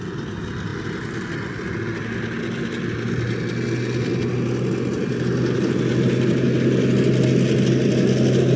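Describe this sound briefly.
Tracked M270 MLRS rocket launcher driving past on a gravel road: its diesel engine hum and running gear grow louder as it approaches.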